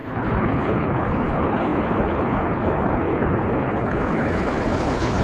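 Steady, dense rush of a large waterfall's falling water, starting abruptly and turning brighter and more hissy about four seconds in.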